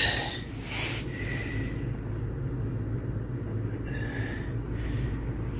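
Steady low hum inside a vehicle cabin, with brief handling noises in the first second or so.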